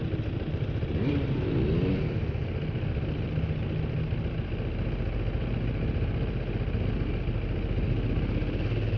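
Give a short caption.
Dirt bike engines: one idling steadily.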